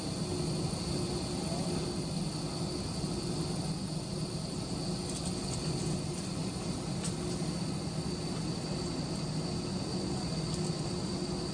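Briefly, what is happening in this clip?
Airbus A320-214's CFM56-5B turbofan engines at low taxi thrust, heard inside the passenger cabin: a steady low drone with a thin high whine over it.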